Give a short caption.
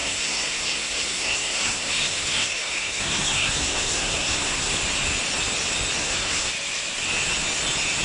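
Handheld angle grinder with an abrasive disc grinding into old saw-blade steel to shape a knife blank: a steady high motor whine over harsh grinding.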